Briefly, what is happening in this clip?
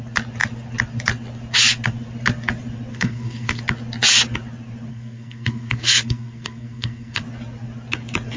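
Stylus tip tapping and sliding on a touchscreen during handwriting: many short sharp clicks with a few brief scratchy strokes, over a faint steady hum.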